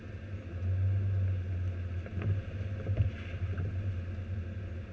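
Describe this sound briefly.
A car driving slowly over a snow-covered street, heard from inside the cabin.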